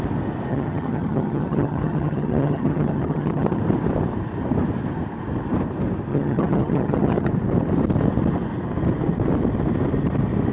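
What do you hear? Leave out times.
Caterpillar C15 inline-six diesel engine of a Kenworth T800 semi running, with irregular rattles and knocks in the first part.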